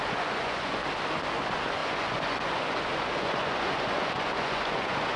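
Steady rain falling, an even hiss with scattered small ticks of drops.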